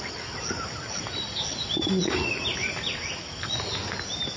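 Outdoor ambience of birds chirping, short sliding calls repeated again and again, over a steady high insect drone. A short low sound comes about two seconds in.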